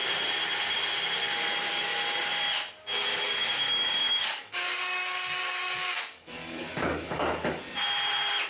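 DeWalt 18V cordless drill drilling holes in wood, whining steadily in three long runs, the third lower in pitch. Near the end come a few sharp claw-hammer knocks, then a short burst of drilling.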